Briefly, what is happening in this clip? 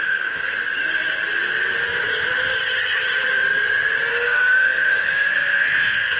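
Electric go-kart motors whining at racing speed.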